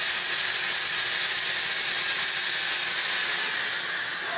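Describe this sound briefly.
Mori Seiki NT3200 DCG turning-milling center cycling with its milling head moving: a low steady hum.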